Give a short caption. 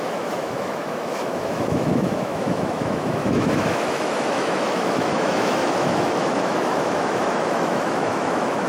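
Small ocean waves breaking on the beach and washing up the shore in a steady rush of surf.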